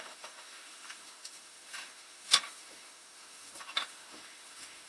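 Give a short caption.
Jack Russell terriers eating dry kibble from a plastic bowl: scattered crunching and small clicks.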